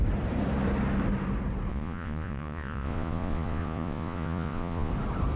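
An SUV drives by, its engine and tyres loudest right at the start. About halfway through, the sound switches to steady engine and road rumble heard from inside a moving car's cabin.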